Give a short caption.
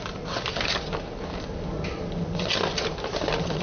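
Paper rustling as a folded instruction leaflet and a warranty card are handled and unfolded.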